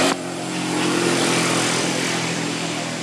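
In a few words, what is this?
engine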